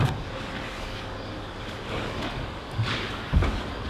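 A climber's hands and rubber-soled shoes knocking and scuffing on the holds of an indoor bouldering wall: one soft knock just after the start, then two more about three seconds in, the second with a dull thud.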